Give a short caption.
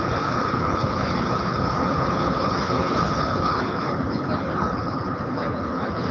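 Steady engine and road noise of a moving bus, heard from inside the cabin with the window open.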